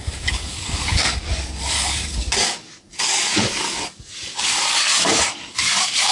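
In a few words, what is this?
trowel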